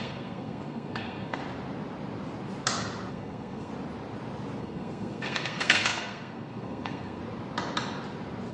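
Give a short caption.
Oil pan bolts being set into the pan's flange by hand: scattered short metallic clicks and clinks.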